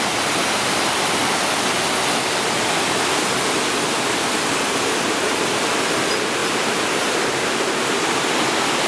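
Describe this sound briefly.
Steady rush of a mountain stream running over rocks, an even noise with no breaks.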